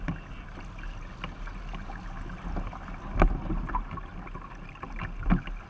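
Water rushing along the hull of an International 505 dinghy sailing fast, with a few sharp slaps of chop against the bow, the loudest about halfway through and again near the end.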